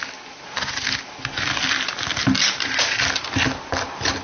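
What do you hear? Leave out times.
A metal spoon scraping the seeds and stringy pulp out of a halved butternut squash, in bursts of short, scratchy strokes with brief pauses between them.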